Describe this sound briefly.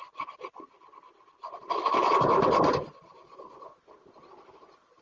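Sponge loaded with cleaning clay scrubbing greasy metal inside a gas grill.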